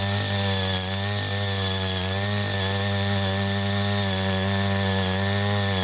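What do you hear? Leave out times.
Ching Yee CY80 mini power tiller's small engine running steadily as it ridges cloddy soil, its pitch wavering slightly with the load, with a thin steady high whine over it.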